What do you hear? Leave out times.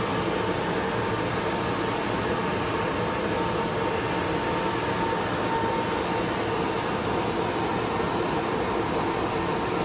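Steady whooshing hum of running cooling fans.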